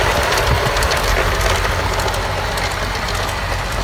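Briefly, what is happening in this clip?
LGB garden-scale model train (locomotive with tender pulling a coach and wagons) running on its track, the wheels giving off a run of small clicks over the rail joints; the sound grows fainter as the train moves away.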